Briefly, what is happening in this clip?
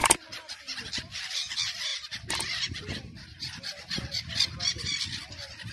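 A flock of seabirds calling over one another, a dense chorus of short squawks and honks.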